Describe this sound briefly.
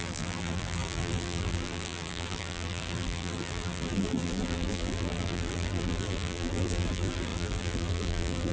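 Heavy monsoon rain falling steadily.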